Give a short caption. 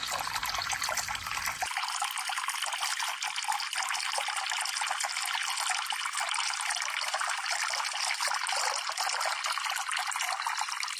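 Water gushing steadily out of the open end of a black hose and splashing onto grass and rocks, a continuous rushing flow.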